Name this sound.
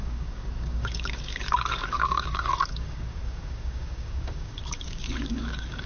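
pouring liquid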